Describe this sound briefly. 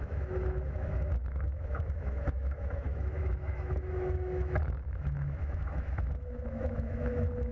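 Heavy wind rumble on the microphone and water rushing and splashing along the hull of a Shaw 650 sportsboat sailing at speed.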